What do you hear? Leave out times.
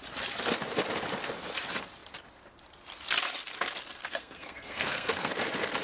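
Lumpwood charcoal being piled by hand into a metal chimney starter, the lumps clattering and clinking against the steel and each other in several handfuls with short pauses between them.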